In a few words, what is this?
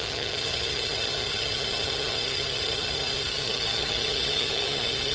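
lathe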